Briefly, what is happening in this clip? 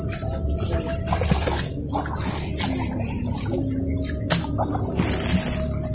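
Outdoor ambience: a steady high-pitched insect drone with faint bird calls, broken by a few sharp clicks.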